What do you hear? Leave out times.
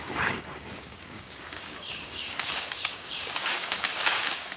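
Young mountain gorillas playing in dense undergrowth.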